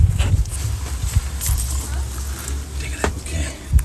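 Handling noise from a phone being carried into a stone hut: a low rumble with scattered footsteps and scuffs on stone, and a sharp knock just before the end.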